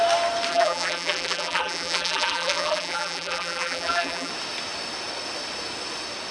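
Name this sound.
shouting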